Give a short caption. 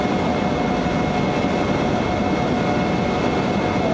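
Machinery of a horizontal powder-coating line running: a steady rumbling noise with several constant whining tones held through it.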